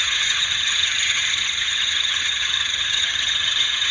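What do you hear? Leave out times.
Small toy quadcopter's micro electric motors and plastic propellers spinning with a steady high whine.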